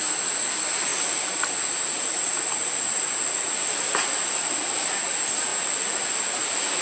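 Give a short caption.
Insects droning outdoors: one steady high-pitched whine over a hiss, with a few faint ticks.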